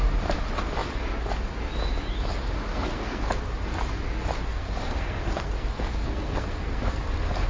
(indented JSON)
{
  "title": "Ascolto il tuo cuore, città. I listen to your heart, city. Several chapters **SCROLL DOWN FOR ALL RECORDINGS** - Morning AR with break in the time of COVID19 Soundwalk",
  "date": "2020-04-16 07:36:00",
  "description": "\"47-Morning AR with break in the time of COVID19\" Soundwalk\nChapter XLVII of Ascolto il tuo cuore, città. I listen to your heart, city\nThursday April 16th 2020. Round trip through San Salvario district, the railway station of Porta Nuova and Corso Re Umberto, thirty seven days after emergency disposition due to the epidemic of COVID19.\nRound trip are two separate recorded paths: here the two audio fils are joined in a single file separated by a silence of 7 seconds.\nFirst path: beginning at 7:36 a.m. duration 20’43”\nsecond path: beginning at 8:26 a.m. duration 34’20”\nAs binaural recording is suggested headphones listening.\nBoth paths are associated with synchronized GPS track recorded in the (kmz, kml, gpx) files downloadable here:\nfirst path:\nsecond path:",
  "latitude": "45.06",
  "longitude": "7.68",
  "altitude": "249",
  "timezone": "Europe/Rome"
}